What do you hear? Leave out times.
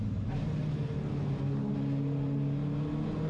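Renault 5 Turbo 2 race car's mid-mounted turbocharged four-cylinder engine at racing speed, heard from inside the cockpit.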